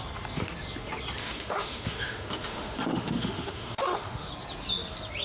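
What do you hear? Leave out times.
Chickens clucking in the background, with scattered short knocks and rustles as vegetables are laid into a metal cooking pot.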